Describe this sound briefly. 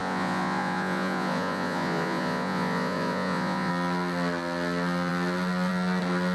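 KTM Duke single-cylinder motorcycle engine held at high revs during a burnout.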